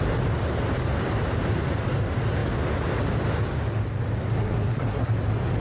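The ferry MS Henry-Guisan under way: a steady low drone from its diesel engines and propeller, with the rushing wash of the churning stern wake and wind buffeting the microphone.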